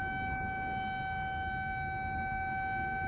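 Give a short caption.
A siren holds a steady wail.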